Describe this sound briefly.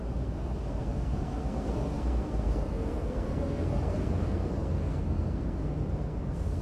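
Steady low outdoor rumble.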